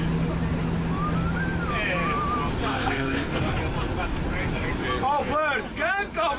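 Coach engine running with a steady low hum under the passengers' chatter; about four and a half seconds in, several loud voices with swooping pitch break out together.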